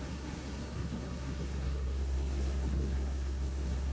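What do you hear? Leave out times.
Engine and road drone of a moving vehicle heard from inside its cab, a steady low rumble.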